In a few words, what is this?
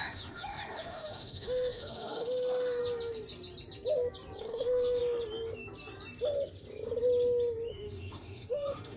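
finch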